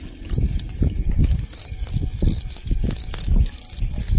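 Fishing reel being cranked with a rattling, clicking whir as a hooked fish is reeled in, over irregular low rumbling.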